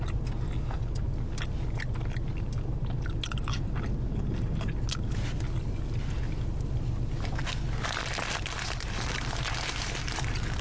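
Close-up chewing and biting into a hot dog with small wet clicks, then from about seven and a half seconds in, loud crinkling of its paper wrapper. A steady low car hum runs underneath.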